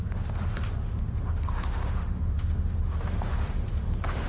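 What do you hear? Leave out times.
Shallow water splashing and sloshing in irregular bursts, over a steady low wind rumble on the microphone.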